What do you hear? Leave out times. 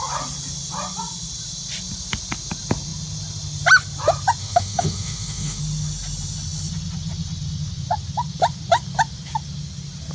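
Entlebucher Mountain Dog puppy giving short, high yips and barks in scattered bursts.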